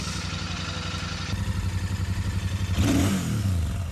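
Royal Enfield Super Meteor 650's 648cc parallel-twin engine idling just after being started, with one throttle blip about three seconds in that rises and drops back to idle.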